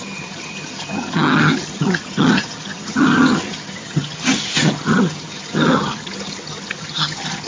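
Two small Bolonka Zwetna dogs growling at each other in a play-fight: a string of short growls starting about a second in.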